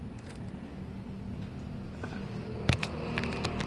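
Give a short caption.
A few sharp metallic clicks and rattles from a bicycle chain and rear derailleur being handled during cleaning.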